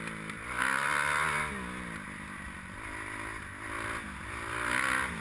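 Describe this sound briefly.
Kawasaki KX250F motocross bike's single-cylinder four-stroke engine under way, revving up and dropping back again and again as the rider works through the gears and throttle on a dirt track.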